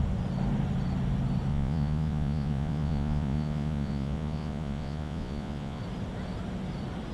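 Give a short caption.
Norfolk Southern mixed freight train rolling past: a steady rumble of the cars on the rails, with a steady low hum under it.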